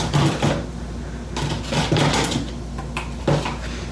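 Three short bursts of scraping, rustling handling noise: one at the start, a longer one about two seconds in, and a brief one near the end.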